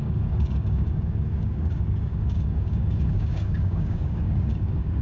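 Steady low rumble of a car's engine and tyres on the road, heard from inside the moving car's cabin; it cuts off suddenly near the end.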